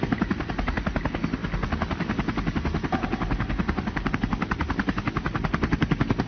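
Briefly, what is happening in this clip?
A steady, fast mechanical chopping noise, even throughout with no pauses.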